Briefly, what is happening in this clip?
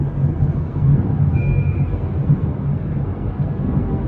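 Steady low drone of road and engine noise inside a Tata Punch's cabin while it cruises along a highway.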